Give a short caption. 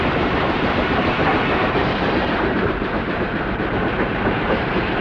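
Steam mill boiler-room machinery running.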